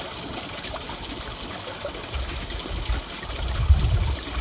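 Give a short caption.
Glacial meltwater trickling into a shallow pool, faint and steady.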